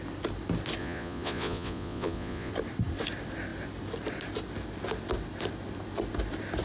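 Overactivated pink slime being poked, pinched and squeezed by hand: faint, irregular sharp clicks and pops, roughly one or two a second, from stiff slime that has been overactivated.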